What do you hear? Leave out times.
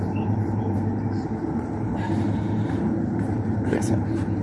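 Supermarket room noise: a steady low hum with faint, indistinct background voices.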